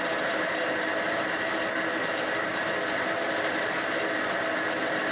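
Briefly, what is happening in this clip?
Small Grizzly benchtop drill press running steadily at its fastest belt speed, spinning a flap wheel that sands the steel of a rifle barrel held against it.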